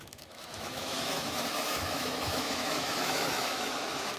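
Ground fountain firework (flowerpot) spraying sparks with a steady rushing hiss that builds up about a second in and holds.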